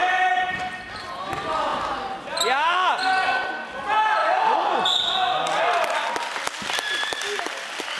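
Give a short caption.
Basketball game in a sports hall: players calling out and shouting over the ball bouncing on the hall floor.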